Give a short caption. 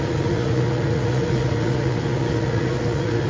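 Steady cabin noise inside a Boeing 787 Dreamliner taxiing in after landing: the engines at idle and the cabin air system make an even hum with several steady tones, low and mid-pitched, plus a faint high whine.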